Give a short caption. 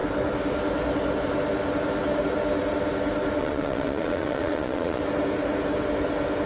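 Guangzhou C6240B gap-bed engine lathe running without cutting, its spindle and headstock drive giving a steady whine.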